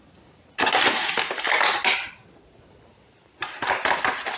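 Paper flour bag with a foil lining crinkling as it is handled, in two crackly bursts with a short quiet gap between.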